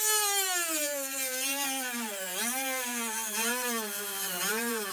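Dremel rotary tool with a cutoff wheel cutting into a plastic trim panel. Its motor whine falls in pitch over the first two seconds as the wheel bites, then wavers up and down with the cutting load.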